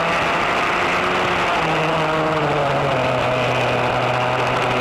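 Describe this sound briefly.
Vintage rear-engine racing kart's engine heard on board at race speed. Its pitch climbs along the straights and drops back as the kart slows for corners, several times over.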